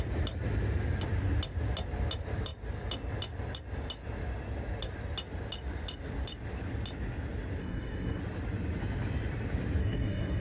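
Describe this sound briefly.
Hammer striking a drift to drive a stuck piston pin out of the piston and connecting rod of a Continental IO-470 aircraft engine.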